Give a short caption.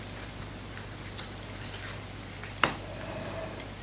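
Trading cards being shuffled through by hand, each card slid from the front to the back of the stack with a short, crisp papery snap. About a dozen snaps come at irregular intervals, some in quick pairs.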